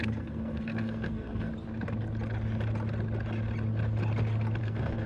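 Steady motor hum of a small ride-on vehicle moving across a grass field, with light rattling over the bumpy ground.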